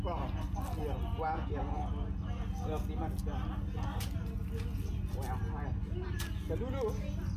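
Background voices of several people talking, not clearly worded, over a steady low hum, with a couple of sharp clicks or knocks.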